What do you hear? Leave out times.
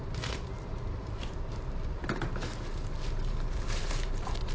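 A plastic courier mailer bag crinkling and tearing as it is opened by hand, in irregular crackles, over a steady low rumble.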